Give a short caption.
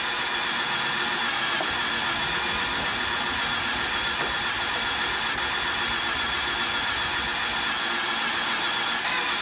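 Starter motor cranking the flooded, low-compression 1.3-litre rotary engine of a 2011 Mazda RX-8 in clear-flood mode: a steady, unbroken whine that goes on without the engine catching.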